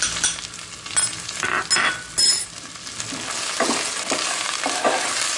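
Sliced okra sizzling in olive oil in a nonstick frying pan as it is stir-fried, with a string of sharp utensil taps and knocks, the loudest about two seconds in.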